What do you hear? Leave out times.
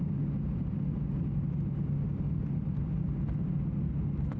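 Steady cabin drone inside an Airbus A320-214 from its engines and airflow. It is an even, low hum that holds level without any rise or fall.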